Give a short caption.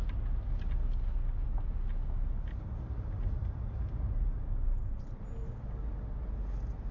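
Car driving through city traffic: a steady low rumble of engine and road noise, with scattered clicks and knocks.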